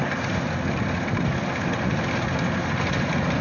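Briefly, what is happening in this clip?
Kubota DC-105X rice combine harvester running steadily as it cuts, its diesel engine and threshing machinery making a continuous mechanical noise.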